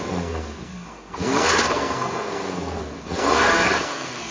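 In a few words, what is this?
electric motor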